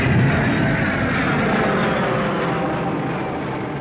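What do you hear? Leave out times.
Jet aircraft passing overhead.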